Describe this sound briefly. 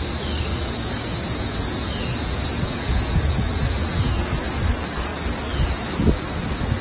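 Chorus of cicadas droning steadily and continuously at a high pitch.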